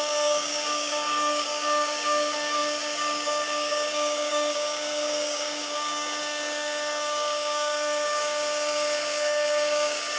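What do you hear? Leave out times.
CNC router spindle whining steadily as its bit cuts a relief carving into a wooden door panel, over the hiss of the cutter in the wood.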